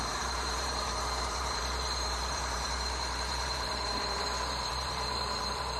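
John Deere 7720 Titan II combine's six-cylinder diesel engine running steadily as the combine drives across the yard.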